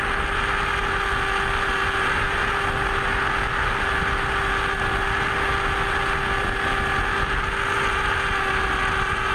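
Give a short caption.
Onboard audio of the Blitz RC Super Skysurfer's electric motor and propeller.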